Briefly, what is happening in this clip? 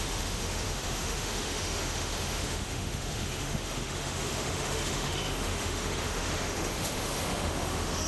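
EMD 16-645E two-stroke V16 diesel engine of a G26CU locomotive running with a steady low drone as the locomotive rolls slowly closer.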